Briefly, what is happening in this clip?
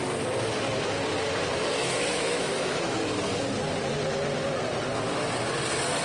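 Several dirt-track modified race cars' V8 engines running hard at once, their overlapping engine notes rising and falling as the cars go through the turns.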